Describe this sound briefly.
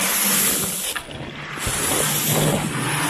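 Shelled corn poured into a wooden feeder trough.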